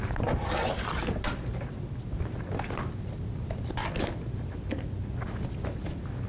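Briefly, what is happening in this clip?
Thin plastic being handled.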